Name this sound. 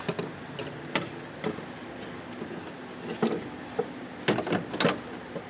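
turbocharger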